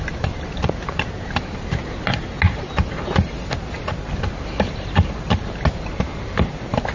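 Irregular series of short, sharp knocks, somewhat under two a second, with the two loudest close together about two seconds in.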